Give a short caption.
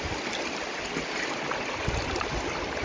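River water running over stones, a steady rush with a few faint clicks.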